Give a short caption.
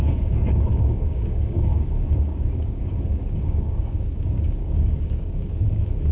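Passenger train running at speed: a steady low rumble of the wheels on the rails, heard from inside the carriage.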